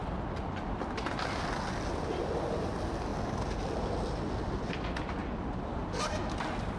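City street ambience: a steady rumble of traffic with indistinct voices of passers-by, and a few sharp clicks near the end.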